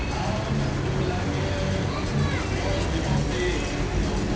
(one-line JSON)
{"title": "bal poussiere, abidjan 1988", "description": "enregistré sur le tournage de bal poussiere dhenri duparc", "latitude": "5.35", "longitude": "-4.00", "altitude": "38", "timezone": "Europe/Berlin"}